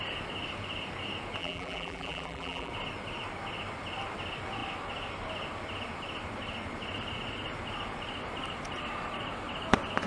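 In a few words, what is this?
insect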